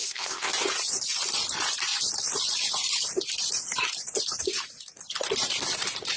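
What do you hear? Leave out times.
Plastic wrapping crinkling and tearing as it is peeled off a snack, mixed with close wet eating noises of food being sucked off a spoon: slurps, smacks and many small clicks.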